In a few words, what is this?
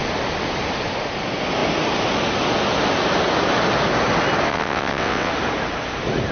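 ocean waves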